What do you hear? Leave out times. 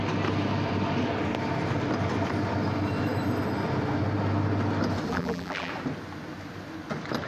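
Automatic soap-bar wrapping and packing machine running, a steady mechanical hum with a strong low drone.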